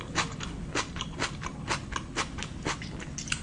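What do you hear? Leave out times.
Close-miked chewing of a mouthful of spaghetti carbonara.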